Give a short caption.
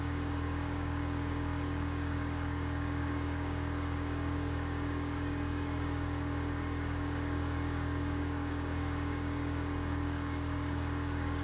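A machine running steadily at an even, unchanging pitch.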